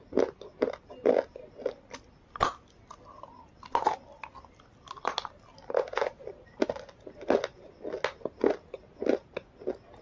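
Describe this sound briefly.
A person biting and chewing a brittle white food close to the microphone: sharp, irregular crunches, often several in quick succession, with short pauses between bites.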